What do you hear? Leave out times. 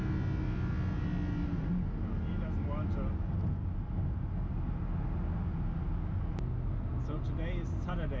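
Lamborghini Huracán LP610-4's V10 engine heard from inside the cabin at high autobahn speed, a steady engine drone over tyre and road noise.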